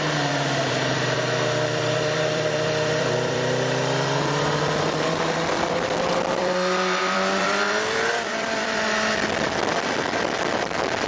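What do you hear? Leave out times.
Sport motorcycle engine under hard riding, its pitch climbing as it accelerates and falling as it slows, in long sweeps.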